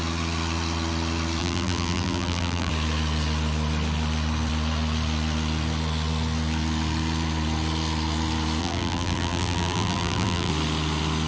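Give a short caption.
Cars doing burnouts: engines held at steady revs while the drive wheels spin on the tarmac, with a dense tyre hiss over the engine note. The revs shift down and back up a few times.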